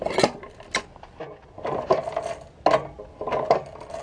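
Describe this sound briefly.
1934 Maytag 92 single-cylinder two-stroke engine being turned over again and again without firing.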